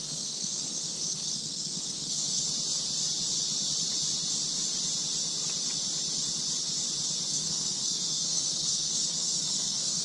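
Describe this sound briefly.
Steady, high-pitched buzzing drone of a summer cicada chorus, unbroken throughout.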